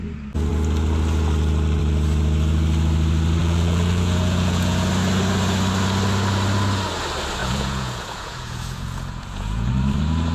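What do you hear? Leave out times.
Two-door Jeep Wrangler's engine revving as it drives through shallow water and ice, its pitch rising and falling again and again.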